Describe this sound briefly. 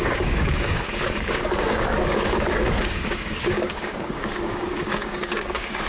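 Mountain bike rolling down a rough dirt trail: tyres rumbling over the ground, the bike rattling and knocking over bumps.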